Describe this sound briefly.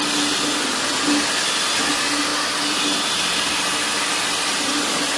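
Cordless drill running steadily, spinning a round brush that scrubs soapy foam around the heat-exchanger coil of a Vaillant gas wall boiler.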